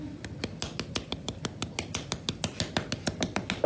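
A flat plywood paddle tapping the outside wall of a clay pinch pot held in the hand: a steady run of light, sharp taps, about five a second, starting about half a second in. The paddling smooths away fingerprints and firms up the pot's walls.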